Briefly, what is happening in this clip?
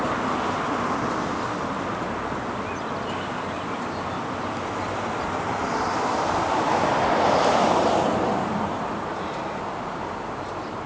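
Road traffic noise: a steady hum of passing vehicles.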